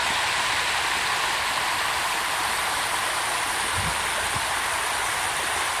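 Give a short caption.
Muddy floodwater running over a low-water crossing and cascading down the dirt bank: a steady, even rushing. The creek is still overflowing the road after heavy rainfall.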